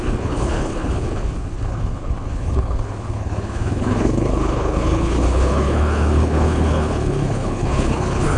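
2008 Yamaha Grizzly 450 ATV's single-cylinder four-stroke engine running under way, rising in pitch about four seconds in as it speeds up, then holding steady.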